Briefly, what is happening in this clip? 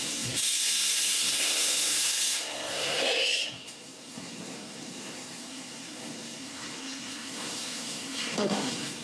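Mazak H1250 horizontal machining centre running: a steady hum with a constant hiss.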